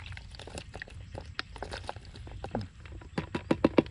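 Minnows and water being tipped out of a bottle fish trap: scattered small clicks and taps, then a quick run of about six loud knocks about three and a half seconds in.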